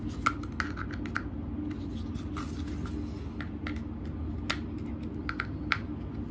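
Plastic toy screwdriver turning plastic screws into a take-apart toy dinosaur: faint, irregular clicks and light scraping of plastic on plastic, over a low steady hum.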